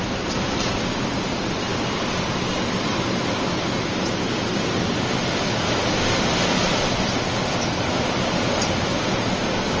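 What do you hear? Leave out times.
Hurricane Ida's wind and rain as a steady, even rushing noise.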